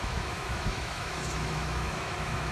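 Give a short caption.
Steady low motor-vehicle rumble.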